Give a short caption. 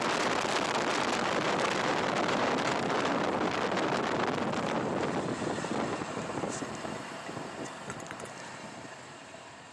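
Wind rushing and buffeting the microphone through an open car window while driving.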